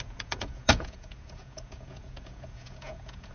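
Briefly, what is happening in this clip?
Plastic dash trim bezel being pried and pulled off by hand, its retaining clips clicking and creaking.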